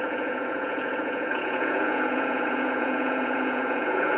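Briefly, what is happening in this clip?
Lionel Doodlebug model train's onboard sound system playing its simulated gasoline engine sound, revving up in steps through its small speaker.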